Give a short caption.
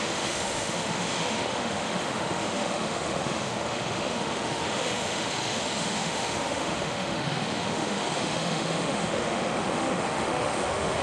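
Airbus H145 air-rescue helicopter running on the ground with its rotor turning.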